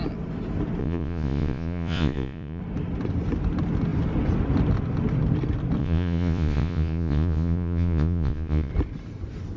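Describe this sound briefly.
Steady low rumble inside a car cabin, typical of an idling engine heard from the driver's seat, with a few soft clicks and clothing rustles.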